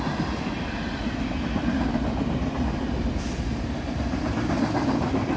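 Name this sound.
freight train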